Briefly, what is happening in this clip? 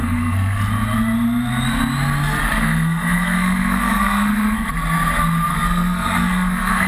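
Kawasaki ZRX's inline-four engine accelerating up through the gears, its note climbing in steps with each shift.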